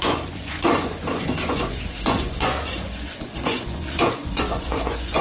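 A perforated steel ladle scraping and clinking against a stainless steel kadai, stirring coriander seeds, dried red chillies, garlic and grated coconut as they roast over a gas flame. The strokes come at roughly two a second over a light hiss.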